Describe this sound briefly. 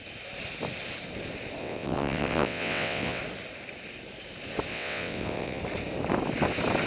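Skis scraping and hissing over soft spring snow during a downhill run, mixed with wind rushing over a helmet camera's microphone.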